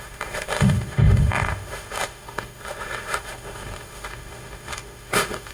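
Plastic blister packaging of a fishing lure being handled and opened: scattered crinkling and crunching of plastic, two dull bumps about a second in, and one sharp click near the end.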